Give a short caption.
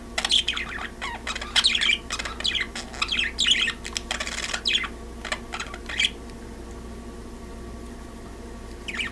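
Budgies chirping and chattering in runs of short, quick, scratchy calls.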